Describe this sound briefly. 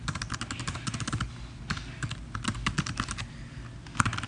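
Typing on a computer keyboard: keys clicking in irregular quick runs as a command is typed.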